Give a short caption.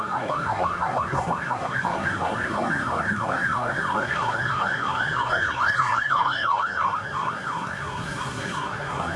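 Police siren sounding in rapid yelp mode.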